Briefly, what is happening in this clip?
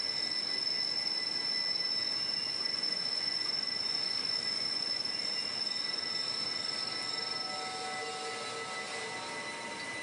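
Large machine tool cutting a toothed steel slewing-bearing ring: a loud, steady mechanical noise with a high, steady whine.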